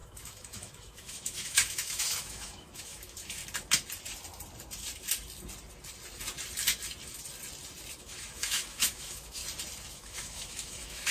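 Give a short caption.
Garlic cloves being peeled by hand over a wooden cutting board: scattered light papery crackles and clicks.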